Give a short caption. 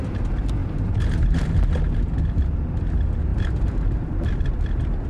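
Road and engine noise of a moving car heard from inside the cabin: a steady low rumble, with a few sharp knocks now and then.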